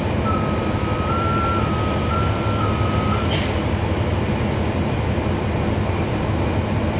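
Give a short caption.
Cummins ISL9 diesel engine of a NABI 40-SFW transit bus running steadily, heard from inside the bus.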